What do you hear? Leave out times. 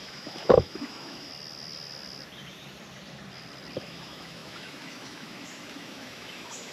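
Outdoor ambience.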